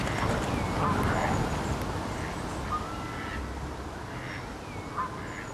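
Outdoor bird ambience: scattered short chirps and thin whistles, with waterfowl calls, over a low steady background rumble.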